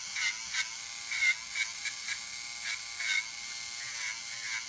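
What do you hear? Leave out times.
Nail Master electric nail drill running with a blue-band ceramic corn-cut bit, grinding gel polish off a fingernail. A steady high whine dips in pitch each time the bit bears down on the nail.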